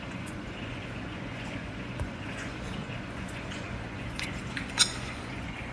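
Cat chewing a bite of beef: soft wet smacking and small clicks over a steady low hum, with one sharp click about five seconds in.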